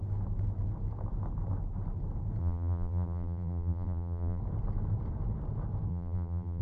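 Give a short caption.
Steady in-cabin road noise of a car driving at about 45 km/h: a low rumble of engine and tyres on a snow- and ice-covered road, heard through the dashcam's microphone.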